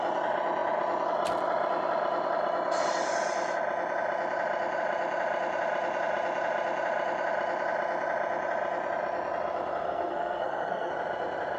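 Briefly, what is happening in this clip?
Tamiya Grand Hauler's multi-function sound unit playing a simulated big-rig diesel engine idling steadily through the model's speaker.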